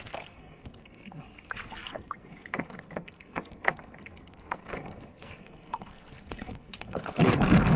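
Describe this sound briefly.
Seawater sloshing and gurgling right at the microphone as a spearfisher swims.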